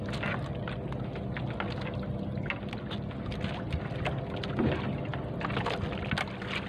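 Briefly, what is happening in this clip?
A three-ply trammel net being hauled by hand into a small wooden boat, with irregular sharp clicks and knocks as the net and its floats come over the side. Under it runs a steady engine hum.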